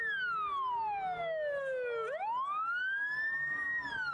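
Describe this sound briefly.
Fire engine siren wailing.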